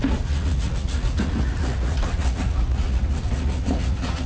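Horsehair dauber rubbing stain wax into a leather boot: quiet, quick repeated brushing strokes over a steady low hum.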